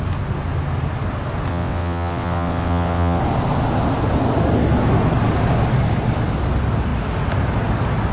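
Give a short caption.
A steady, high-pitched chorus of singing insects, such as crickets, trilling without pause.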